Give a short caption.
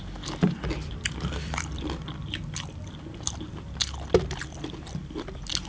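Close-up chewing and mouth smacking of people eating mutton and curried rice by hand.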